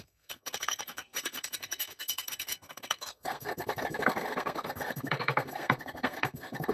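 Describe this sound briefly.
Stone pestle grinding coriander seeds against a flat volcanic-stone mortar (cobek and ulekan), a rapid gritty scraping and crunching.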